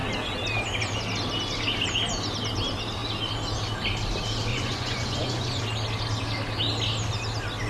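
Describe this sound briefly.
Small birds chirping and calling busily and continuously over a steady low hum and outdoor background noise.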